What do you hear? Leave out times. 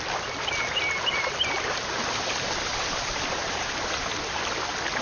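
Steady wash of water with birds chirping over it.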